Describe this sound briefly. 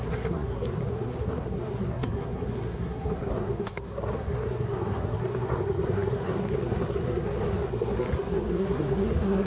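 A 2010 Dodge Journey's engine idling steadily with a low hum.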